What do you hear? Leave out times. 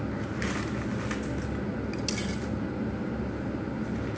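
A toddler handling dry spices and bay leaves: several short rustles and crackles over a steady low hum.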